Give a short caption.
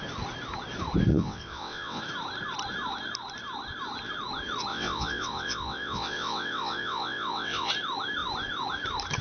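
Weather radio's built-in alert alarm for a flood warning.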